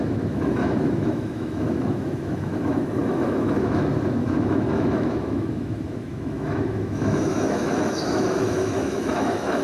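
Heavy storm surf breaking during a storm surge: a loud, continuous rush of waves and churning water, steady throughout.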